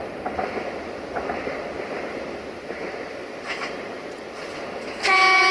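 DH2 diesel railcar approaching with faint running noise. About four and a half seconds in it sounds its horn, a loud, steady, multi-tone blast that is still going at the end.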